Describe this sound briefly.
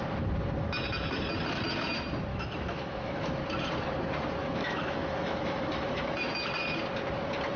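Large tracked hydraulic excavator working.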